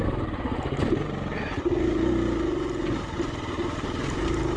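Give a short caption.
Single-cylinder four-stroke dirt bike engine under way.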